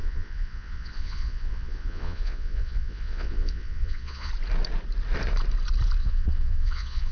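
Wind rumbling on the microphone, then from about four seconds in a hooked spotted seatrout thrashing and splashing at the surface beside the kayak, in irregular bursts.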